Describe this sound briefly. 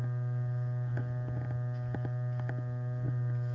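Loud, steady electrical hum: one strong low tone with many even overtones, unchanging throughout, with scattered short clicks over it.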